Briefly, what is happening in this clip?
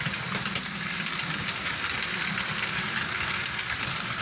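Model railway trains running on the layout: a steady rushing rattle of small wheels on the track with fine ticking.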